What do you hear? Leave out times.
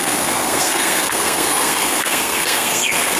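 Birds chirping.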